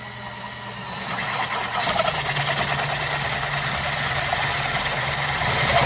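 Cordless drill with a 13/16-inch spade bit boring through the plastic wall of an ammo can. The motor runs steadily, and the sound grows louder and rougher about two seconds in as the bit bites into the plastic.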